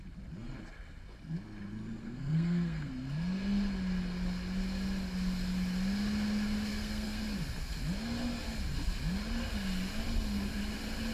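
Jet ski engine pulling away, its pitch rising about one and a half seconds in and then holding steady. It dips and rises several times with the throttle before settling on a slightly higher steady note, over a rushing hiss that grows louder.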